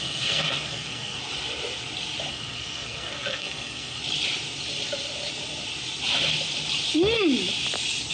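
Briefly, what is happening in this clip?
Kitchen tap running steadily, with a few soft swells in the noise.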